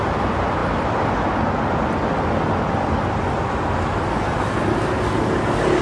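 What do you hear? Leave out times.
Steady road and tyre noise of a car driving at speed, heard from inside the cabin.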